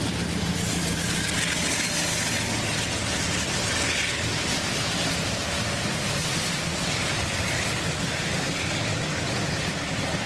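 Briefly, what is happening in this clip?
Diesel-electric freight train passing close by.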